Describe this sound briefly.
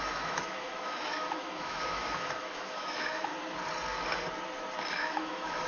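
Gould & Eberhardt metal shaper taking roughing cuts on A36 steel.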